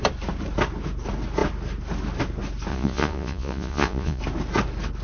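Knife work on raw sheep offal over a metal tray: light, irregular clicks and taps, a few a second, over a low steady hum.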